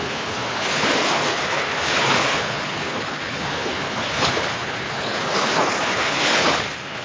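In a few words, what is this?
waves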